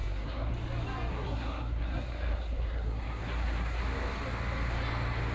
Juejiang St., Yancheng Dist. - In the Square
Art the square outside of galleries, Many students, Engineering Noise, Birds singing
Sony PCM D50+ Soundman OKM II